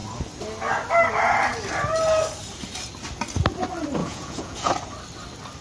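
A rooster crowing: one long call beginning about half a second in, followed by a few shorter calls and a single sharp knock.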